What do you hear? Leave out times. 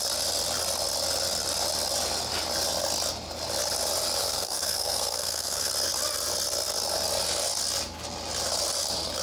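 Micro-scale RC car's N10 dual-shaft motor and tiny gear train whining as the car drives.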